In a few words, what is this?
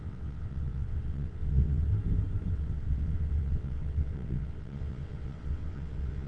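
vehicle engine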